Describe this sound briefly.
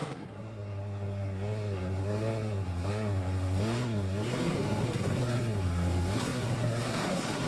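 Mud truck engines revving hard as they plow through a mud bog, the pitch rising and falling with the throttle, over a steady wash of churning mud and water.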